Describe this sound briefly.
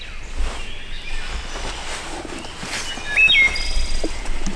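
Turkey calling: two loud runs of rapid, evenly spaced notes.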